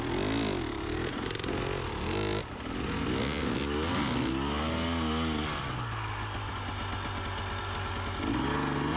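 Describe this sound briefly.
Husqvarna TE300 fuel-injected two-stroke dirt bike engine being ridden hard, revving up and down with the throttle in repeated rising and falling sweeps.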